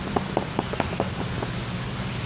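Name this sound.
clicks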